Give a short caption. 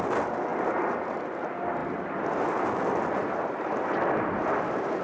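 Jet noise from a Boeing 787 Dreamliner's two General Electric GEnx turbofans at takeoff climb thrust.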